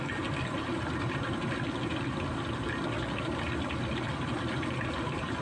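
Breaded chicken fillet deep-frying in hot oil in a stainless steel pot: a steady sizzle with fine, constant crackling.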